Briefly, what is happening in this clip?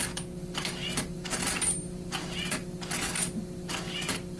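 Lego Mindstorms slot machine paying out coins.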